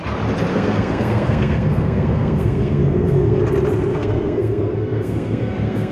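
Road train's diesel engine running steadily under way, a constant drone with road noise.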